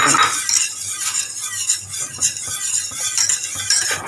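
A wire whisk stirring a thin liquid in a stainless steel pot, its wires scraping and clicking against the metal sides in a quick, irregular run of small ticks.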